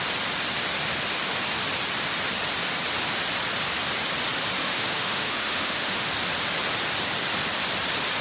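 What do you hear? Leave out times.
Waterfall cascading down stepped rock ledges: a steady, unbroken rush of falling water, heavy in hiss.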